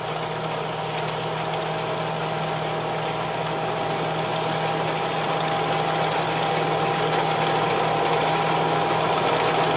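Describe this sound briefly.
Tracked combine harvester running while it cuts a standing crop, its engine and machinery making a steady hum that grows gradually louder as the machine comes closer.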